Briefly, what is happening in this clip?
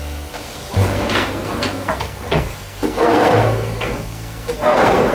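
Wooden drawers of a solid pine cupboard sliding open and shut, wood scraping on wood several times.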